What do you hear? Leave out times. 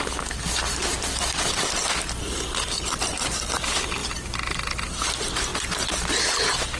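A cleaver scraping and cutting into a large catfish as it is gutted, giving irregular crunches and clicks, with the leaves under the fish rustling.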